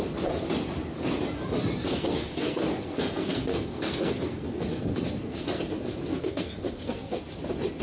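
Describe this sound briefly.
Passenger train running on the track, heard from aboard: a steady rumble with the wheels clicking over rail joints.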